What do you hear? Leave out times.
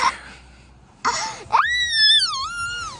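A toddler's high-pitched playful squeals.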